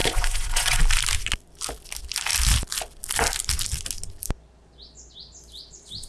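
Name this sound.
crispy flatbread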